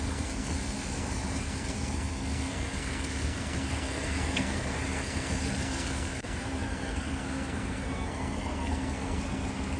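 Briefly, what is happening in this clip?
Chicken sizzling on a charcoal grill over hot coals, a steady hiss over a constant low engine-like hum, with a few light clicks of a metal fork against the grate.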